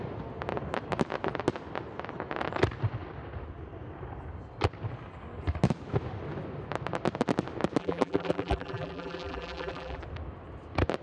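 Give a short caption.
Aerial firework shells bursting in a volley of sharp bangs at irregular intervals.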